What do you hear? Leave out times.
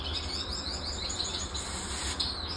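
Grass parakeet (Neophema) twittering.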